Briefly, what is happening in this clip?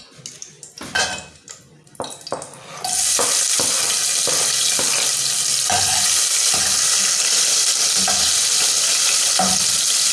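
Diced tomato and onion frying in hot oil in a stainless steel saucepan.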